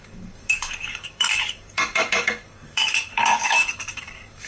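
A steel spoon clinking and scraping against a ceramic coffee mug as the mug is emptied into a plastic jug: about five short clusters of sharp clinks over a few seconds.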